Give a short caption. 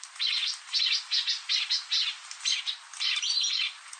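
Yellow-breasted apalis calling.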